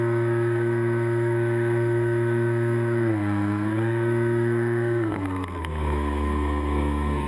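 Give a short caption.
Radio-controlled model plane's motor and propeller running at a steady pitch.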